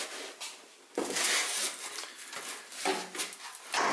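Rubbing and scraping handling noises on a model airplane fuselage, ending with a louder scrape about four seconds in as a snug tube is pushed into a socket in the fuselage.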